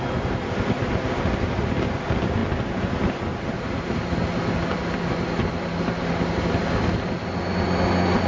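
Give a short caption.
Honda Gold Wing motorcycle cruising at highway speed: a steady engine drone under wind rushing over the microphone.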